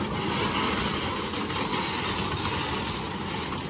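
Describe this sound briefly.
Heavy construction machinery's diesel engine running steadily.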